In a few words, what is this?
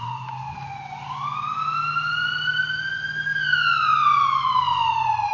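siren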